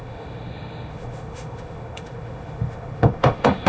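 Plastic card sleeve and rigid clear card holder being handled: soft rubbing and faint ticks, then four quick sharp plastic clicks near the end as the sleeved trading card is fitted into the holder.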